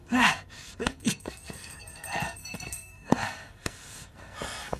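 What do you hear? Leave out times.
A man's grunts, gasps and heavy breaths of exertion as he grapples with a padded punching dummy.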